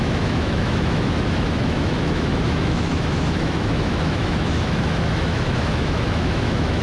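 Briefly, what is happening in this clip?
Steady rush of airflow over a wing-mounted action camera in flight, over the constant low drone of a Grumman Tiger's four-cylinder Lycoming O-360 engine and propeller.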